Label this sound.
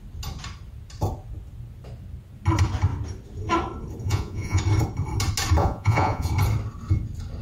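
screwdriver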